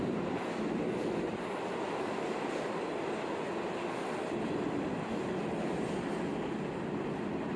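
Loud, steady rumble and rattle of a subway train running on the rails.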